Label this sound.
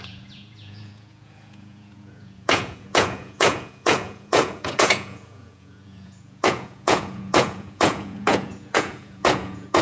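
hammer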